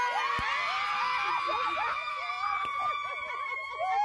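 A group of women cheering and shouting in celebration, with one long, high, shrill cry held throughout over the other voices.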